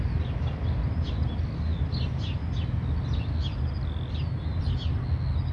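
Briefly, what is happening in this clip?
Distant SOCATA TB 10 Tobago's four-cylinder piston engine running with a steady low drone before the take-off run, with birds chirping again and again over it.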